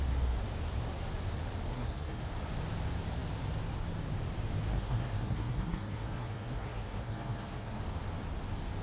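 Steady rush of passing road traffic mixed with wind on the microphone.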